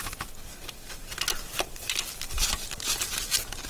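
Scattered light clicks and taps of a wrench and an oil pressure sender socket tool being set on and turned by gloved hands, threading a new oil pressure sender into a 6.5L diesel engine. The clicks come a second or so apart, then a few come closer together near the end.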